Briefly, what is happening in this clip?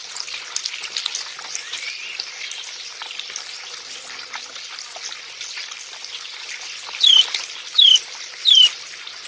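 Garden water feature trickling steadily, with six short, loud chirps from a house sparrow, each a quick falling note.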